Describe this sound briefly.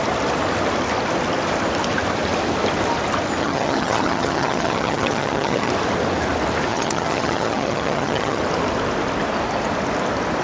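Fast-flowing river rushing steadily, a continuous even wash of moving water.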